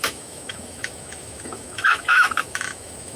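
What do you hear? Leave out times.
Bamboo pounding on a bamboo bed frame to seat a rail in its post socket.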